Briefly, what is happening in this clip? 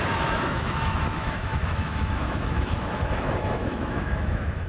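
Aer Lingus Airbus A321neo taking off: its twin turbofan engines spool up to takeoff thrust, and a whine of fan tones grows loud and slides down in pitch as the jet rolls past.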